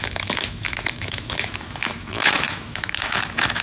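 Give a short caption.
Clear plastic soft-bait lure bag crinkling and crackling as hands pull it open.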